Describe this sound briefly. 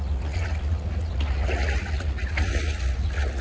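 Wind buffeting the microphone as a steady low rumble.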